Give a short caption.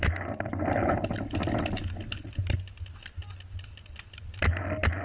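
Paintball markers firing.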